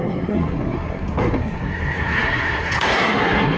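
Two gunshots from a semi-automatic M1 carbine firing .30 Carbine rounds, about a second and a half apart, each ringing off the walls of an indoor range.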